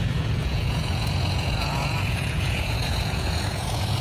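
Cordless battery grass and hedge trimmer with its long cutting blade fitted, running as it cuts through weeds: a steady high whine over a low rumble.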